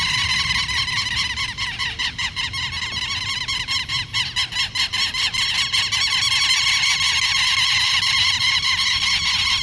Santuario, Antioquia, Colombia - Santuario Soundscape morning
Field recording capture on a rural area in Santuario, Antioquia, Colombia.
The recording was made at 6:30 am, cloudy Sunday's morning.
Recorded with the inner microphones of the Zoom H2n placed at ground's level.
10 September